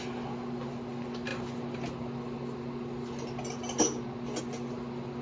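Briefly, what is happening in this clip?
A steady low electrical hum.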